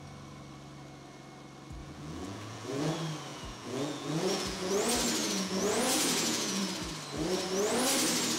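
Single-turbo Toyota 1JZ straight-six (Pulsar GTX3071 turbo) idling, then blipped through several revs from about two and a half seconds in. The turbo whistles up and falls away with each of the bigger revs.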